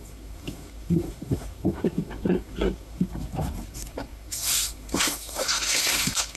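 Soft taps and knocks of fingertips pressing a sticker down onto a paper planner page, then, from about four and a half seconds in, paper rustling and sliding as the loose planner page is lifted and moved.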